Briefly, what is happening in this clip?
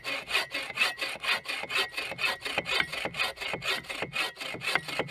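Agawam Boreal 21 folding bow saw cutting through a dry driftwood log in steady back-and-forth strokes. Two bouts of sawing.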